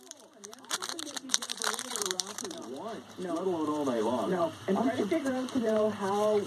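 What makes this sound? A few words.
card wrapper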